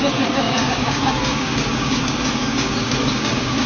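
Steady low hum of a kitchen range hood fan running over the stove, with faint talking in the background.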